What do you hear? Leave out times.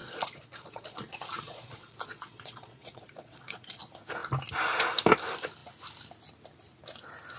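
A husky eating wet food from a plastic slow-feeder bowl: faint, irregular chewing and biting clicks.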